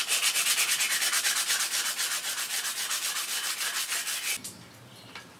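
Hand-sanding a steel bicycle frame tube to strip its old paint: quick, even back-and-forth strokes making a rasping hiss. The strokes stop suddenly about four seconds in.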